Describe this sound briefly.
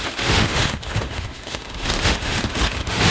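A few faint clicks.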